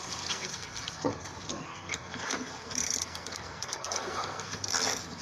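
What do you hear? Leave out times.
Irregular clinks, clicks and knocks of metal hand tools: a socket and extension being worked onto the starter's mounting bolts under the car.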